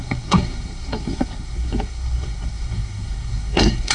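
Scattered clicks and light knocks of small plastic retaining clips being prised loose from the clutch fluid reservoir mount, with one sharp click about half a second in. Near the end comes a loud clatter with a second knock just after, as the loosened parts are dropped.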